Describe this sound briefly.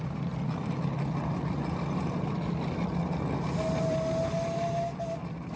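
Ride-on miniature steam locomotive running along its track, a steady rumble of the engine and wheels on the rails with steam hiss.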